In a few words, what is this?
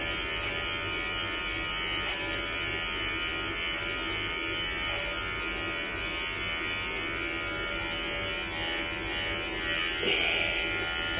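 hair clippers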